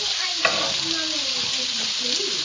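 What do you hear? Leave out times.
Onions sizzling steadily in a frying pan as they saute.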